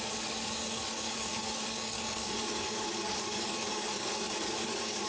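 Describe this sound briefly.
Myford ML7 lathe running steadily while a single-point tool turns down a diameter on a 20 mm steel bolt held in an ER20 collet chuck, with a constant high whine over the cutting noise.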